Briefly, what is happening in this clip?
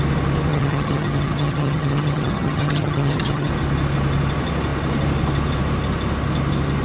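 Steady low drone of vehicle engines as a slow line of police cars and SUVs rolls past.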